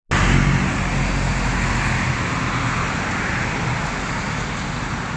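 Steady outdoor urban background noise with a low hum, like distant traffic, easing off slightly.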